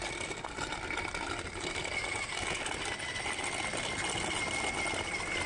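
Electric RC crawler truck driving slowly on gravel while towing a loaded trailer: a steady high motor-and-gear whine over the crunch of small tyres on loose stones.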